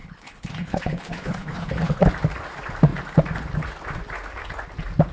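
Audience applauding: a dense patter of many hands clapping with a few louder single claps standing out, tapering off near the end.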